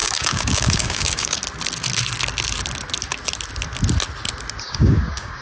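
Small clear plastic bag crinkling and crackling as fingers pull and pick at it to open it, then a single dull thump about four and a half seconds in.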